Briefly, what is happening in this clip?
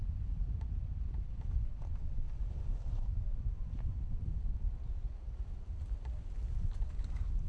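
Wind buffeting the camera's microphone: a loud, low rumble that runs on unevenly.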